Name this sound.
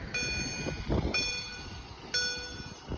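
crossing bell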